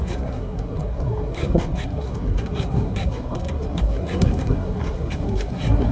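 Car rolling slowly over a bridge deck of loose wooden planks, heard from inside the cabin: a steady low rumble with irregular knocks and clatter as the tyres cross the boards.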